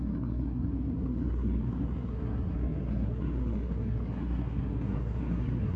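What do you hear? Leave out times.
ATV engine running as the quad is ridden through mud and standing water.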